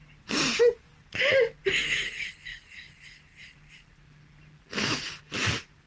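A woman's short, sharp breathy exhalations and gasps, five bursts, the first two with a brief voiced catch.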